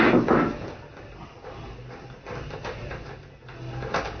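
Hand nut driver working an 8mm bolt loose on the motorcycle: a brief metallic clatter at the start, then faint scattered clicks and scrapes.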